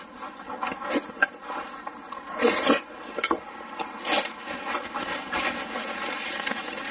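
Close-miked eating sounds: noodles slurped and chewed, with irregular wet mouth noises and puffs of breath through pursed lips, and a paper tissue rustling near the end.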